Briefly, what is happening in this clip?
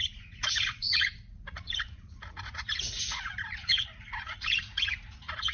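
A pair of budgerigars chattering and warbling: a fast, unbroken run of short chirps, squeaks and clicks with a couple of brief pauses. This is the courtship chatter of budgies flirting.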